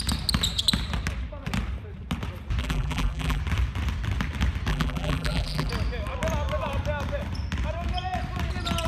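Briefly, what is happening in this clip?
Several basketballs being dribbled at once on a wooden gym floor: a dense, irregular patter of bounces that goes on without a break.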